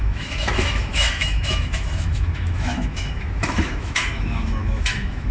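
Hexagonal wire mesh netting machine running with a steady low hum, while the woven wire mesh winding onto its steel roller pipe gives off a handful of sharp metallic clinks and rattles.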